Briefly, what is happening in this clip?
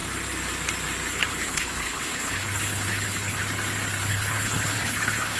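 Vehicle engine idling steadily with a low hum, just after being started.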